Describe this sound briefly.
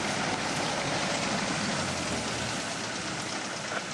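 An engine running steadily under a dense hiss.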